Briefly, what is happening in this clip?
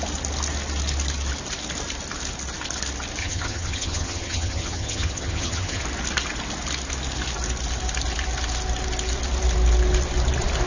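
Rainwater falling in streams and drops into a shallow muddy puddle, splashing steadily with many small drip ticks.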